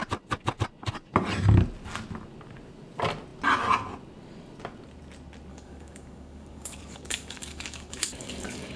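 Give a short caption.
Kitchen-knife chopping of a green onion on a wooden cutting board, sped up so the chops run together as a fast stream of clicks, among stretches of running tap water and a few clatters of dishes.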